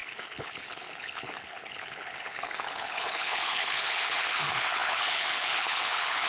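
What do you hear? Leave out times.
Fish frying in hot oil in a pot over an open fire, with a loud, steady sizzle.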